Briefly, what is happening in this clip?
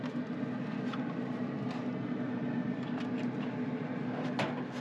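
A steady mechanical hum, with a few sharp clicks and scrapes of metal tongs against a foil pan as racks of ribs are lifted out.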